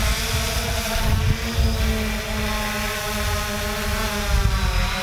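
3DR Solo quadcopter's motors and propellers buzzing steadily as it flies back toward the operator, the pitch wavering slightly as it moves. Wind rumbles on the microphone underneath.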